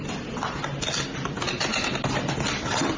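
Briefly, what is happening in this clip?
Hand-work on a treadmill with tools: irregular clicks, knocks and rattles of metal parts and tools being handled and screwed.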